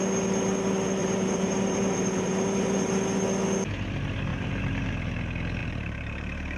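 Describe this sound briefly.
Corn combine harvester engine and machinery running steadily at working speed.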